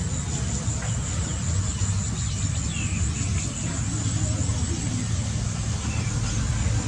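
Outdoor ambience: a steady high-pitched insect trill over a continuous low rumble.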